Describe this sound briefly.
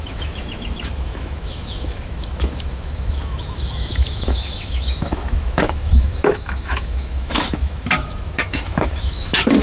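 Footsteps in rubber boots and scattered knocks as a bucket and a steel basin are handled and set down, with faint high chirping in the background.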